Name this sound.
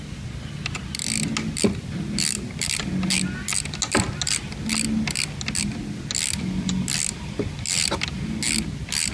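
ratchet wrench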